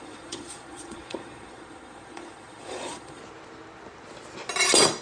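Chef's knife cutting pickling cucumbers into spears on a cutting board: a few faint slicing scrapes, then one loud stroke with the blade knocking the board near the end.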